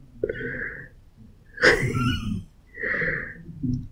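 A person laughing quietly and breathily in four short bursts.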